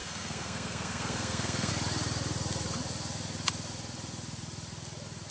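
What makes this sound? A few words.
engine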